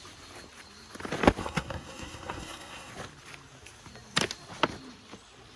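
A few knocks and clicks: a short cluster about one and a half seconds in, the loudest, then two sharp clicks about half a second apart near the end.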